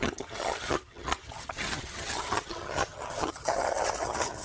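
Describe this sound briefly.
Ice being chewed and crunched close to the microphones: a dense, irregular run of sharp cracks and crunches.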